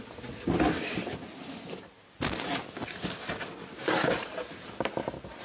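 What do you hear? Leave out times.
Cardboard box being handled and its flap opened by hand.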